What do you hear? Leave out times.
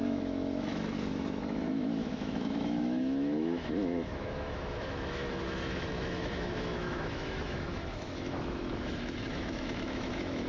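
Motorcycle engine running as it is ridden.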